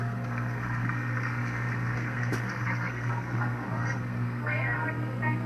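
Game-show audio from a wall-mounted television, picked up across a small room: faint, indistinct voices over a steady low hum.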